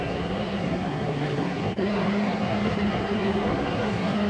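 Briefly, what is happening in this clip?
Electric machinery of a tobacco-cutting line, with conveyor and gear motors, running with a steady hum.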